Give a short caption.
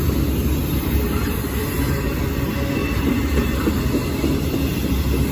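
Union Pacific intermodal freight train rolling past close by, flatcars carrying highway trailers and double-stacked containers: a steady low rumble of steel wheels on rail.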